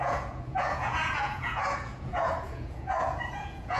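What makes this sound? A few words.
animal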